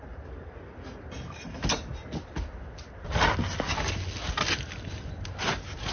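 Poker stirring and spreading glowing embers at the bottom of a tandoor, with a handful of separate scrapes and knocks. The longest and loudest comes about three and a half seconds in.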